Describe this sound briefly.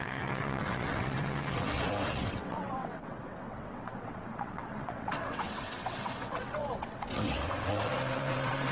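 Van engine running as it drives, with several louder surges of engine and road noise. In the loudest of these the engine pitch rises and falls.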